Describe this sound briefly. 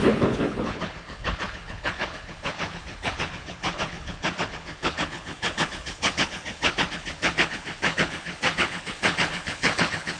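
LNWR 'Super D' 0-8-0 steam locomotive No. 49395 approaching and drawing a coach train past, its exhaust chuffing in a fast, even rhythm that grows louder as it nears.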